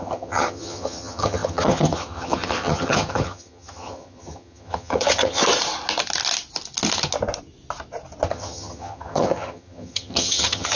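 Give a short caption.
Plastic shrink-wrap being torn and crinkled off a sealed trading card box, in irregular rips and rustles with a few sharp crackles.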